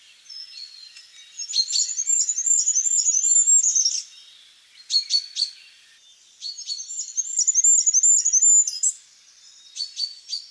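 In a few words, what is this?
songbird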